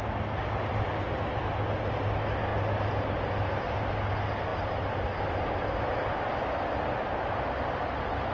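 Steady low engine-like hum with a constant rumbling road or wind noise over it, unchanging throughout.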